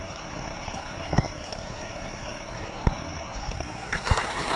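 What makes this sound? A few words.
splashing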